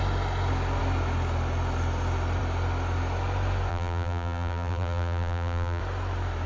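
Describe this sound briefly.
New Holland 3630 Special Edition tractor's three-cylinder diesel engine revving up as it pulls off with a tine cultivator.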